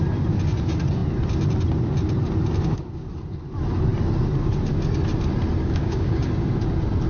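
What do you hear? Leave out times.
Cabin noise inside a Boeing 747-400 rolling along the runway after landing.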